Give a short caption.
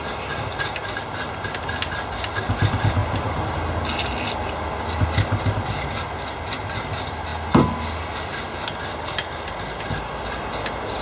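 Handling noise at a decade resistance box's switch panel while its contacts are cleaned.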